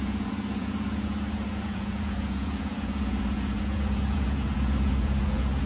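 Steady low machine hum, a few level tones under a faint hiss, growing a little louder from about halfway through.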